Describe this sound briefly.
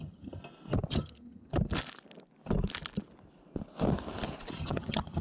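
Metal spade being driven into earth and levering it loose: a series of about ten sharp, gritty crunches and scrapes as soil and small roots break.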